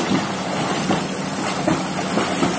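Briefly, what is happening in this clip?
Water splashing from a swimmer's kicking feet in a swimming pool, over a steady rushing hiss, with small faint splashes scattered through it.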